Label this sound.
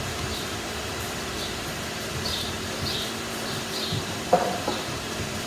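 bird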